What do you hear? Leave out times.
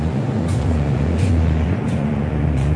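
Steady low hum of greenhouse ventilation fans, with a few faint ticks.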